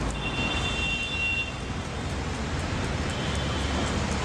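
Steady roadside traffic noise, with a high, steady horn-like tone sounding for about a second near the start and a fainter one about three and a half seconds in.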